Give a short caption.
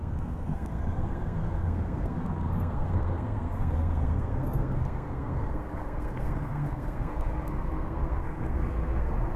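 Riding noise from a Delfast electric bike at speed: wind buffeting the microphone and road rumble.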